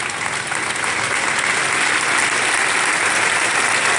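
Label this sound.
crowd applause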